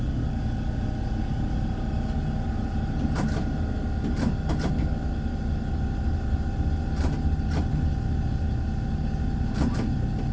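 Helsinki tram running slowly along the track, heard from inside: a steady low rumble with a steady high whine, and a handful of sharp clicks.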